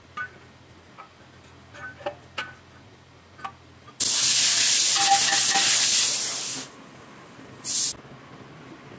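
A pressurised spray jet hisses loudly onto a wheel hub for about two and a half seconds, then gives a second short burst. Before it there are a few light clicks of tools on metal.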